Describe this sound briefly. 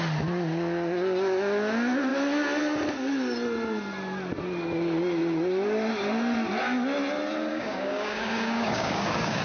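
Rally car engines revving hard through a hairpin, the engine pitch repeatedly climbing under throttle and falling on lifts and gear changes.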